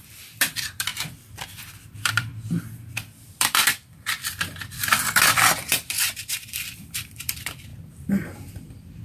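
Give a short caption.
Handling of CDs and a plastic CD jewel case.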